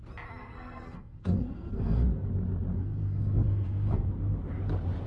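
Boat engine turned over by its starter for about a second with a wavering whine, then catching suddenly and settling into a low, steady idle.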